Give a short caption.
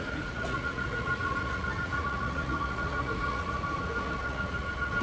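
AGC bimode railcar (BGC Normandie) pulling slowly into the station, its running noise carrying steady high-pitched whining tones over a low hum.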